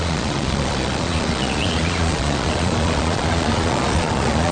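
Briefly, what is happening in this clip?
Outdoor ambience: a steady, uneven low rumble of noise.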